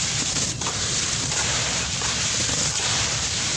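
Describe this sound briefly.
Hands crumbling and squeezing damp sand-and-cement mix: a steady gritty crunching with many small crackles and the patter of falling clumps.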